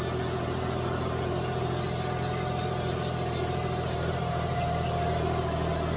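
John Deere 5050D tractor's diesel engine running steadily at working speed under load, pulling a disc harrow. Its fuel injection pump is modified on the original turbo, and the engine holds its revs with about a 150 RPM drop under load.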